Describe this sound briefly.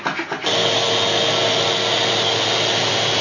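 Wooden workbench top being hand-sanded with a sanding block in quick back-and-forth rubbing strokes.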